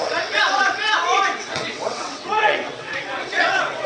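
Indistinct speech of several people, talk that the recogniser could not make out as words, most likely from spectators close to the microphone.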